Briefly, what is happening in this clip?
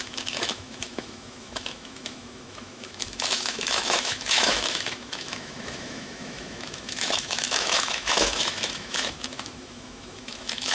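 Foil trading-card pack wrappers crinkling as the packs are torn open by hand and the cards pulled out.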